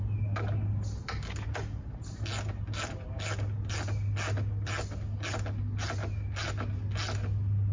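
Hand ratchet clicking in quick repeated strokes, about three clicks a second, as a fastener is turned by hand. A steady low hum runs underneath.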